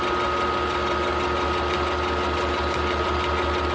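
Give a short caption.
Milling machine running with a multi-flute end mill side-cutting a steel part at a 50-thousandths depth of cut on a slow feed.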